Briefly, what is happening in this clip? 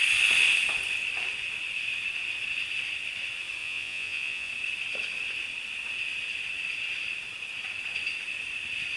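Fleischmann BR 38 N gauge model steam locomotive running along the track: a steady high motor whine with wheel hiss.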